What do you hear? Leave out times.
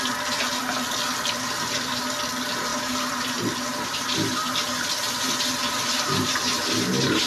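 A garden hose spraying water onto pigs and a concrete pen floor: a steady rush and splash of water.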